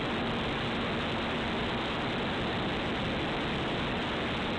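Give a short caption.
Loud, steady wind rush over the onboard camera's microphone as a ParkZone T-28 Trojan radio-control plane flies, with a faint steady hum from its electric motor and propeller under the noise.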